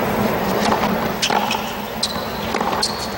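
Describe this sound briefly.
A tennis serve and rally on a hard court.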